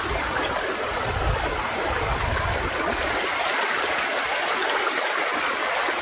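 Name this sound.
stream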